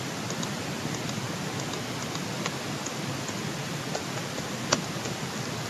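Computer keyboard keystrokes: scattered light clicks, one sharper about four and a half seconds in, over a steady hiss.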